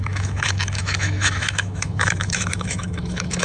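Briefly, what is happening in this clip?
Packaging of a new NGK spark plug being opened and handled: scattered sharp clicks and crackles, over a steady low hum.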